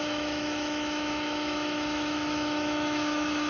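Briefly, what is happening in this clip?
Hydraulic power unit of a vertical clothing baler running with a steady hum.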